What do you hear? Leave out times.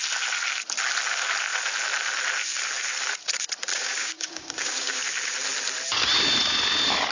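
Ryobi cordless drill spinning a paddle mixer through cement slurry and aircrete foam, a steady whine broken by a few brief pauses.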